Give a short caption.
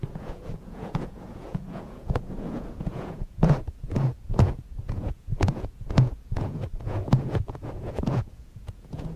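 A makeup sponge is patted and pressed against a binaural microphone's ears.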